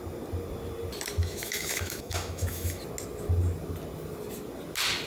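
The included protective case being pressed onto a Tecno Phantom X2 Pro smartphone by hand. Small scattered clicks and scrapes, then one sharp snap about four and a half seconds in as the case clicks into place.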